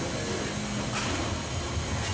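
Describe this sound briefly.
Welding on a steel roll cage: a steady low hum with a few sharp, light clicks and taps scattered through it.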